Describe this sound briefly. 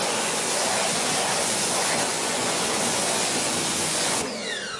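Sun Joe SPX4000 electric pressure washer spraying a high-pressure jet of water onto a car's alloy wheel: a loud, steady hiss of spray over the running motor.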